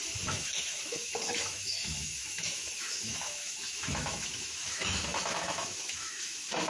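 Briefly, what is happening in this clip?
Hands laying marinated beef rib pieces into an aluminium pressure cooker of water. Scattered soft knocks and wet clatters against the pot.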